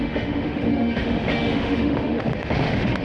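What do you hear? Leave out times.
Indian Railways passenger coach running along the track, heard from a coach window: a steady rumble of wheels on rail with irregular clickety-clack over rail joints.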